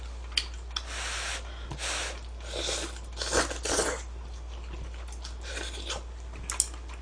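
A person chewing and biting a mouthful of aged kimchi close to the microphone, in a handful of short, irregular mouth sounds over a steady low electrical hum.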